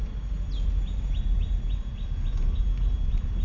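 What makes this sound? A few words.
car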